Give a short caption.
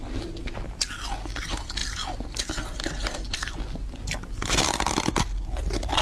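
Frost-coated chunks of refrozen ice being bitten and chewed: many sharp crunches in quick succession, close to the microphone.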